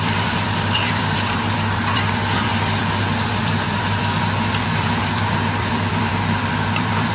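Steady electric hum of a kitchen extractor fan over a gas stove, with a fainter hiss and a few light ticks from chicken cooking in the pot as it is stirred with a wooden spatula. The hum starts abruptly a moment in.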